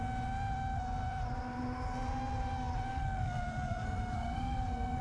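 FPV quadcopter's brushless motors and propellers whining steadily in flight, the pitch wavering slightly with throttle, over a low rushing noise.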